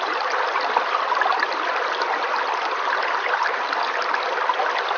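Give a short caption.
Shallow stream flowing over rocks.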